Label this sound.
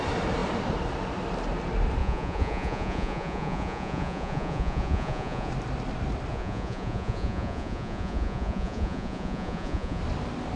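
street ambience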